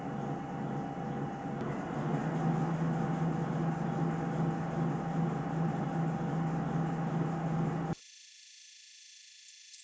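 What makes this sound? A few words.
paint mixer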